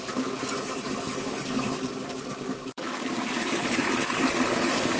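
Iron-rich mineral spring water running steadily from a pipe into a metal trough, a continuous splashing. A brief break comes about three seconds in, and after it the running water is louder and closer.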